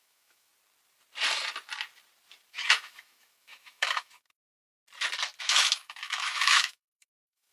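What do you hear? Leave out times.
Small metal hardware, such as screws, clinking and rattling in irregular bursts as it is handled, with short pauses between handfuls.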